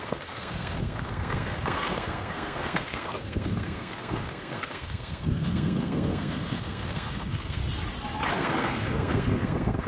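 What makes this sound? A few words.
wind noise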